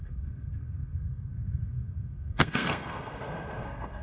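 A single gunshot from a long gun about two and a half seconds in, its report trailing off over about a second as it echoes off the valley walls.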